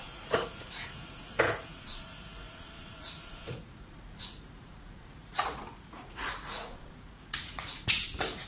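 Swapped-in Audi TDI diesel engine running steadily on its first run, then cutting out abruptly about three and a half seconds in; the owner says it is misfiring, being half-rigged with no turbo plumbed in. After it stops, several knocks and clanks of handling parts.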